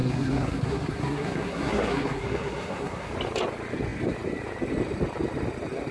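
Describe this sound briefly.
Small commuter motorcycle's single-cylinder engine running while being ridden, its note shifting with the throttle.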